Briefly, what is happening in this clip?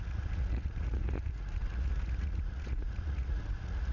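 Wheel loader's diesel engine and drivetrain running as the machine drives, a steady loud low rumble close to the mounted camera.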